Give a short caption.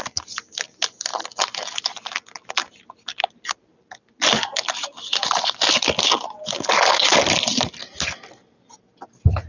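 Wrapper of a 2019-20 Panini Prizm basketball retail pack being crinkled and torn open by hand. Light crackling comes first.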